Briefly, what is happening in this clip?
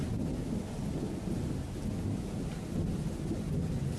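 Thunder rumbling in long, low, rolling swells that rise and fall.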